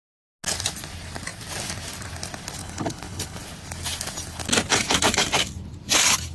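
After a moment of dead silence, faint crackling from charcoal embers. From about five seconds in come sharp clicks of metal tongs and the crinkle of aluminium foil as a foil-wrapped parcel is lifted out of the embers.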